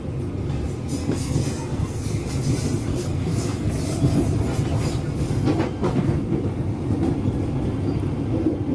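Commuter electric train running along the track: a steady low rumble, with a run of wheel clacks and rattles over the rails in the first half.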